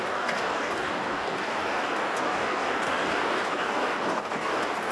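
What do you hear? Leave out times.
Shallow river current running and lapping close by, a steady rush of water with small splashes and drips.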